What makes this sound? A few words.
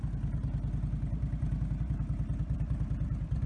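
motorcycle engine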